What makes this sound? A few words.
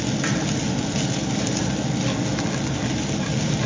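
frying food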